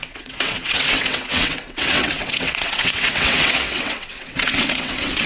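Clear plastic wrapping crinkling and rustling as it is handled on a ceramic toilet bowl, in uneven surges, with a sharp click about half a second in.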